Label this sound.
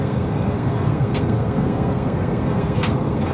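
vehicle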